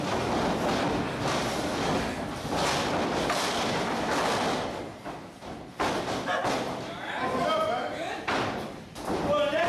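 Thuds of wrestlers' bodies hitting the canvas of a wrestling ring, mixed with shouting voices. A sharp thud comes about five and a half seconds in, followed by loud voices.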